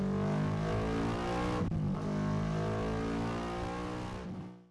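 Kawasaki Versys 650's parallel-twin engine running at high revs through a Delkevic full exhaust system, loud and raspy, with a brief dip about two seconds in. It fades out just before the end.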